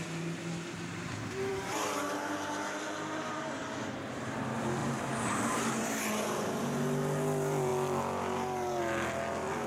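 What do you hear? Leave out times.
Race car engines passing one after another, a loud run of exhausts rising in pitch under acceleration and dropping back at gear changes.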